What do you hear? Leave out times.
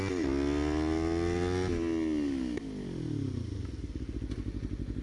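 Kawasaki Ninja 300 parallel-twin engine with a Yoshimura full exhaust under hard acceleration.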